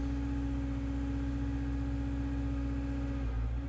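Caterpillar 317 excavator running as it works, a steady diesel engine drone with a strong steady tone over a low rumble; the tone dips briefly near the end.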